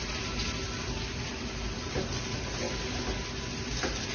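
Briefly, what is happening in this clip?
Potato and vegetable pancakes frying in oil in a frying pan, a steady sizzle, with a few faint taps of the spatula and chopsticks against the pan.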